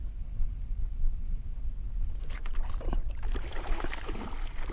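Water splashing and sloshing at a kayak, starting about two and a half seconds in with irregular crackling splashes, over a steady low rumble.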